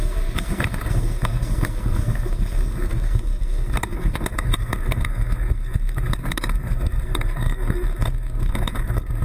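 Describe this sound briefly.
Mountain bike riding fast over a rough dirt trail: wind rumbling on the bike-mounted camera's microphone.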